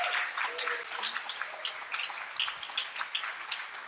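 Audience applauding, the clapping tapering off over a few seconds, with a few voices mixed in near the start.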